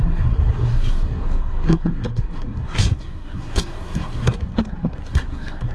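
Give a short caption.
Car cabin noise while driving slowly over a rough dirt lot: a steady low rumble from tyres and engine.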